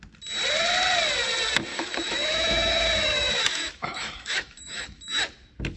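Cordless drill/driver driving screws to mount an LED light fixture: two long runs, each speeding up and slowing down as the trigger is squeezed and eased, then a few short bursts near the end.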